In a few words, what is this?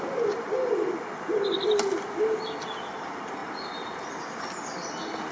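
pigeon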